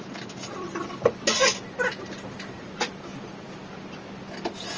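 Scattered knocks and clicks of a particleboard wall unit's panels and fittings being handled during assembly, with a short scraping rustle about one and a half seconds in. Near the end a cordless drill-driver starts up with a rising whir.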